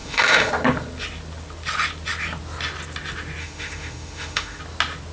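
Hands handling a stripped USB cable and its wires on a tabletop: scraping and rustling, with a sharp clatter about half a second in and two small clicks near the end.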